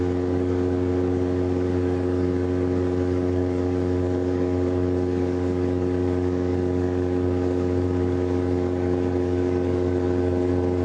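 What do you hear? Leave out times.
Titan Tornado light aircraft's engine and propeller running steadily in flight, heard from inside the cockpit.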